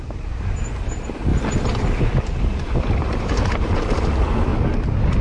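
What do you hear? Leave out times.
Wind buffeting an action camera's microphone on a fast mountain-bike descent, mixed with the tyres rolling over a dirt trail and the bike's knocks and rattles over bumps.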